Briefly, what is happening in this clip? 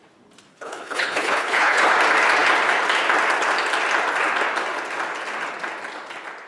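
Audience applause for a classical guitar duo.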